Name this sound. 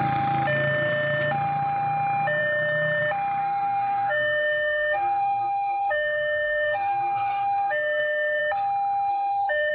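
level crossing alarm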